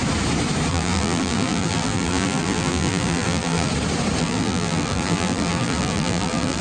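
Rushing water of a waterfall on a mountain river, close by: a loud, steady, deep roar that does not let up.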